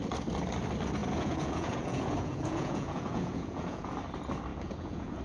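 Handcart wheels rolling over pavement: a steady rumbling rattle with quick clicks and clatters.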